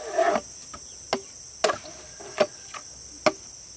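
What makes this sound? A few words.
insects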